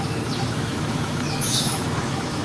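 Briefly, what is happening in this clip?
Steady outdoor background noise with a low hum and a few faint, short, high chirps.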